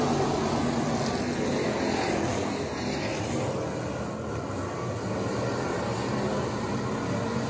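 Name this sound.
race cars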